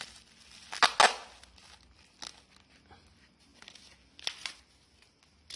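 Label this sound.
packing material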